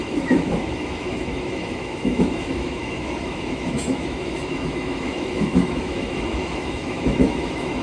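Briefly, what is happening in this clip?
Passenger train running along the track, heard from the rear of the last coach.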